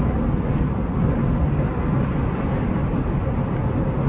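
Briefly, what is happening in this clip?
Car driving at speed on a paved road, heard from inside the cabin: a steady rumble of engine and tyres.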